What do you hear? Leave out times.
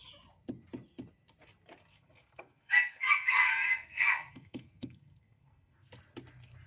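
Red junglefowl calling with scattered soft clucks and short chirps.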